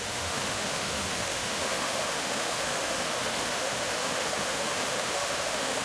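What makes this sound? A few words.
waterfall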